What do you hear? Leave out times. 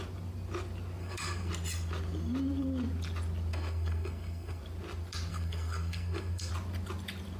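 A person chewing mouthfuls of stir-fried noodles, with scattered light clicks and scrapes of a metal fork and spoon on a plate, over a steady low hum.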